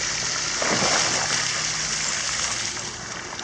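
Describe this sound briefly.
Water splashing and lapping around swimming and wading dogs.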